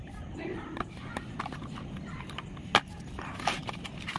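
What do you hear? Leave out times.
A cardboard paint box and a clear plastic tube tray being handled and unpacked.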